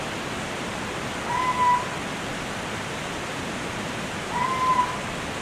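A short, clear animal call, heard twice about three seconds apart over a steady hiss of recording noise.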